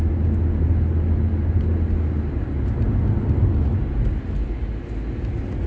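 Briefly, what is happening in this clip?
Car driving through town streets, heard from inside the cabin: a steady engine and road rumble.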